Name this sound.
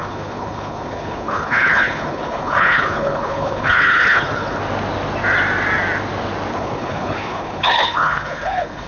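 bird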